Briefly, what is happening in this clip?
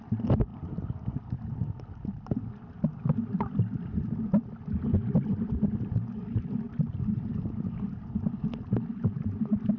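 Underwater sound picked up by a camera in the water while snorkeling: an uneven low rumble of moving water and handling, with many scattered sharp clicks.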